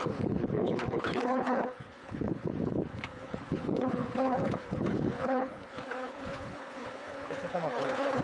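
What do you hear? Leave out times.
Honeybees buzzing loudly and continuously close to the microphone at an opened hive, the pitch of the buzz wandering up and down as individual bees come and go.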